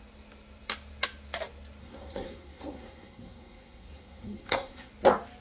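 Handling noise on a 3D printer bed: three quick sharp clicks, then a few louder taps and short scrapes as hard plastic printed brackets and the flexible textured build sheet are moved about.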